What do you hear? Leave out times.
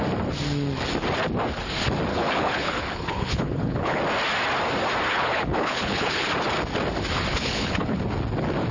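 Loud, steady rush of wind buffeting the camera's microphone during skydiving freefall.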